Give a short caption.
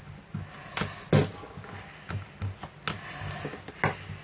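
Plastic rolling pin and hands knocking and tapping on a work board while white modeling paste is rolled out, with a faint hiss of rolling.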